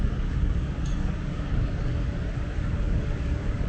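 Steady low rumble of city street traffic, with no distinct events.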